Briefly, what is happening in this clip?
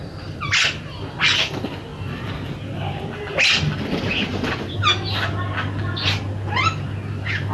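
Mixed flock of house crows, common mynas and rock pigeons calling.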